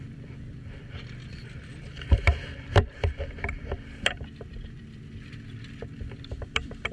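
Chairlift machinery running at the loading station with a steady low hum. Over it come a series of sharp clacks and knocks, loudest between about two and four seconds in, with a few more near the end.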